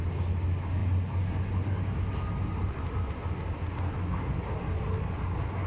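Hong Kong MTR M-Train (Metro-Cammell electric multiple unit) running at speed, heard from inside the carriage by the doors: a steady, loud low rumble of wheels on rails.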